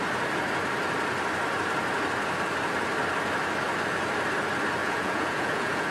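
Steady, even background noise with no distinct events: a constant low hiss and rumble of the recording surroundings.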